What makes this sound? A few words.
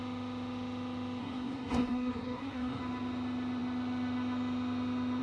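baler motor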